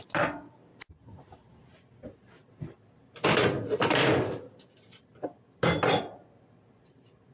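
Handling knocks and scrapes as the tipped-over camera is picked up and set back upright on the table, loudest about three and a half seconds in. This is followed by two sharp clatters about two seconds later.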